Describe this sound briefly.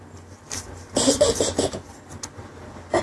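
A person's stifled laughter.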